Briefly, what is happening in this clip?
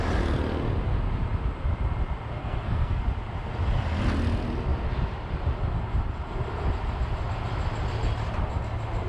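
Wind rushing over the microphone of a camera on a bicycle riding downhill at speed, with the road noise of the wheels. It makes a steady, loud low rumble, and the hiss swells a few times.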